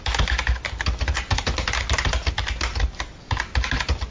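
Fast typing on a laptop keyboard: a dense, quick run of key clicks with a short lull about three seconds in.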